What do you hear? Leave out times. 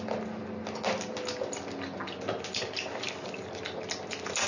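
Wet eating sounds of grilled fish eaten by hand: chewing, lip smacks and sucking, heard as scattered short clicks with a few louder ones.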